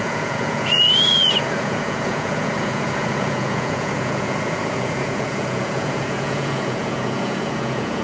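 A mobile crane's engine runs steadily with an even hum while it lifts. About half a second in there is one short, loud, high whistle that rises and then falls.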